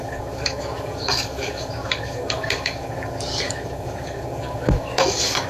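Light clicks and taps of a plastic measuring spoon against spice containers and a steel pot as chilli powder is scooped and tipped in, with two sharper knocks about five seconds in.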